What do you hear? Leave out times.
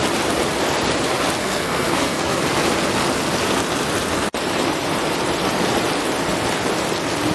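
Steady rain falling, a dense, even hiss of drops.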